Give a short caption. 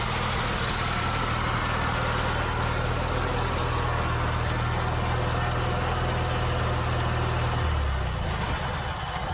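Garden tractor engine running steadily as the tractor drives.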